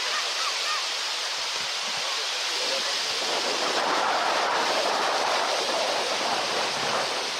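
Steady outdoor hiss on the microphone, with distant shouts from players on the pitch. The shouting swells into a louder burst of several voices about three and a half seconds in.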